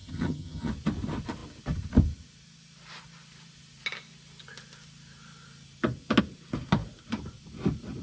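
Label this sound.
screwdriver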